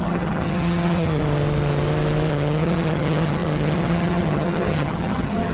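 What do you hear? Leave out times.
Drone's electric motors and propellers whining steadily over a rush of prop wash.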